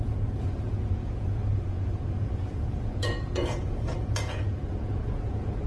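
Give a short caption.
Metal spoon stirring fried onion and oil in an iron kadai: scraping with a scattering of sharp clinks of spoon on pan.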